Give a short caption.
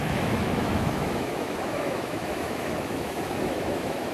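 Small Mediterranean waves breaking at the shoreline and foam washing up the sand.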